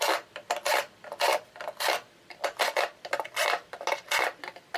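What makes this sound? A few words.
metal clinks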